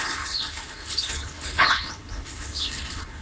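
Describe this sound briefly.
Small dry twigs snapped by hand and dropped into a metal fire bowl, in a few short crackling, clattering bursts, while birds chirp in the background.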